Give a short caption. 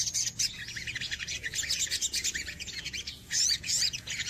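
Male olive-backed sunbird singing.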